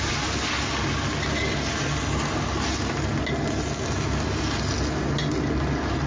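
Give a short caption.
Chayote shoots sizzling in a steel wok with a little water just added, stirred and tossed with a metal spatula.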